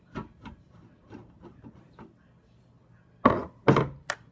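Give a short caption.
Rice cooker's plastic housing being handled and taken apart with a screwdriver: scattered light clicks and taps.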